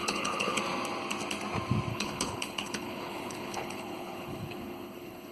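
HP Pavilion dv7 laptop keys pressed in a quick, irregular run of clicks over about three seconds, thinning out to a stray click or two near the end.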